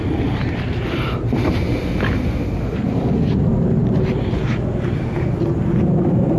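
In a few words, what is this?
outdoor ambience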